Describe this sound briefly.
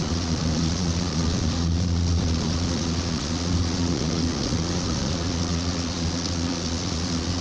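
Steady rain hissing.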